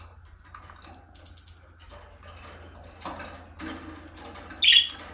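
Budgerigars pecking and nibbling at a chopped egg, carrot and cucumber mix in a plastic cage feeder: a scatter of small beak clicks and rustles, with one short, louder sharp sound about four and a half seconds in.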